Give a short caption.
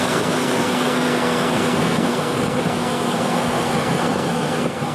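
Forage harvesting machinery at work: a John Deere self-propelled forage harvester chopping maize alongside a tractor and trailer, giving a loud, continuous engine and chopper drone.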